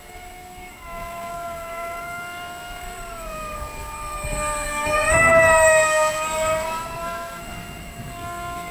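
The brushless electric motor and propeller of a Zeta Z84 flying wing (BetaFPV 2004 3000kv on 4S) whine steadily in flight, the pitch shifting slightly with throttle. The whine grows loudest about five and a half seconds in as the wing sweeps past, its pitch rising and then falling away.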